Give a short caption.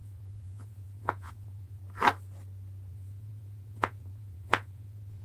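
Hand-done kitchen prep.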